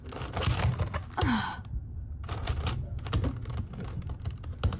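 Plastic Megaminx being turned rapidly by hand: a quick, irregular stream of clicks and clacks as its faces snap round. A short falling sigh comes about one and a half seconds in.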